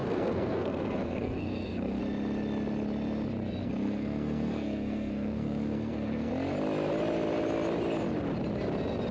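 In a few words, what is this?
quad bike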